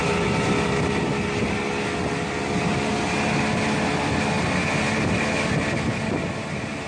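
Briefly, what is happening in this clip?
Boat's outboard motor running steadily at speed while towing an inflatable tube, with wind and rushing water from the wake.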